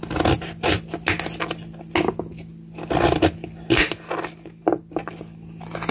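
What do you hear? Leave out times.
A knife cutting a carrot on a plastic cutting board: irregular chops and clicks.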